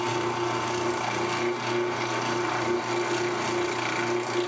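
Ryobi 10-inch drill press's electric motor running steadily with no belt fitted, so it turns unloaded: a steady hum with a higher whine over it.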